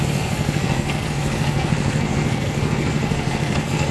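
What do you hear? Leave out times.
Band sawmill running steadily as its blade rips lengthwise through a log, the drive's steady hum mixed with the saw's cutting noise.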